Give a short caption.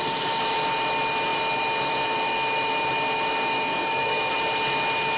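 Light aircraft's piston engine and propeller running steadily, heard loud from inside the cockpit as a constant drone with a high whine.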